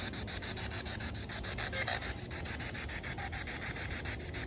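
Night insects trilling steadily in one continuous high-pitched chorus, with a low steady rumble underneath.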